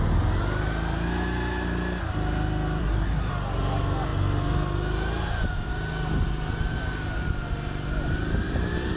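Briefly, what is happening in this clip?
Steyr-Puch Haflinger's small air-cooled flat-twin engine working hard off-road, its revs rising and falling as it climbs through mud.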